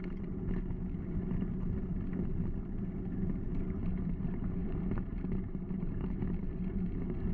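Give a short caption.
Steady rumble of a mountain bike rolling along a gravel towpath, picked up by a GoPro mounted on the bike, with scattered faint ticks from the gravel and the bike.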